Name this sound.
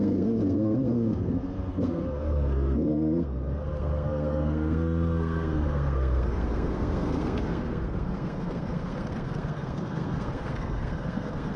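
dirt bike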